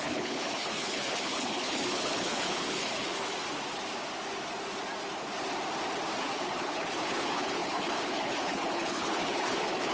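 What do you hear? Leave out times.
Mine-train roller coaster running along its track, heard from a seat in the train: a loud, steady noise of the cars' wheels on the rails.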